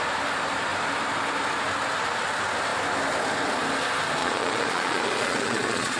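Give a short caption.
Toy rapid-transit train cars driven by a Marx double-reduction motor, running along three-rail tinplate track with a steady mechanical whir and wheel rattle.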